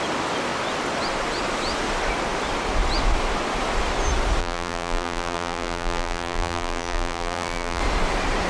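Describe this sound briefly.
Steady rush of a river running over rocky shallows, with faint short bird chirps.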